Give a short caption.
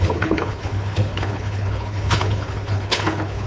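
Scattered clicks and knocks of cables being unplugged from the back of a desktop computer case and laid down.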